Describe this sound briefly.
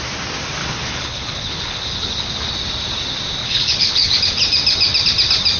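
Forest birds and insects calling.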